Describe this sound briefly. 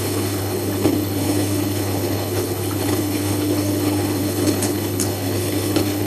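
A steady low electrical hum throughout.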